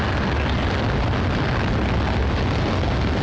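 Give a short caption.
Passenger train running at speed across a steel truss railway bridge: a loud, steady rumble and clatter of wheels on rails, with wind buffeting the microphone.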